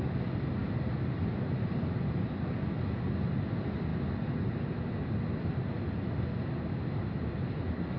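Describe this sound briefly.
A car driving at highway speed: steady road and engine rumble.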